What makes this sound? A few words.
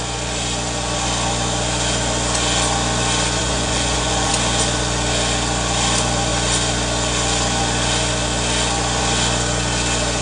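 sharpening machine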